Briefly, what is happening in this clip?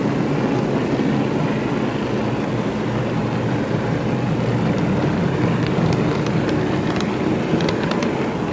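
HO-scale model railroad car rolling along the track, a steady rumble of its wheels on the rails with scattered clicks as it crosses rail joints and turnouts.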